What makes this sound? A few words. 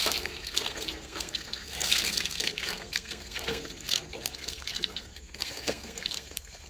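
fish splashing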